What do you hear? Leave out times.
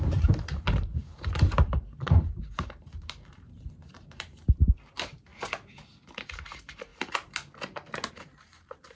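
Handling noise on a desk.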